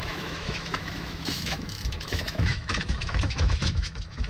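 Twin outboard motors idling with a steady low hum; from about two seconds in, a run of heavy, irregular thumps and knocks as a fish is gaffed and brought aboard.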